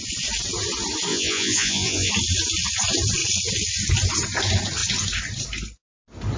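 Water running from a tap into a stone sink and splashing over hands held under the stream as they are rinsed. The sound cuts off suddenly about five and a half seconds in, then comes back more faintly.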